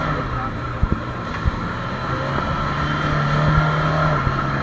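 An off-road 4x4's engine running under load as the vehicle works up a muddy rutted track. The engine note steps up about halfway through and eases back down near the end, with a few short knocks in between.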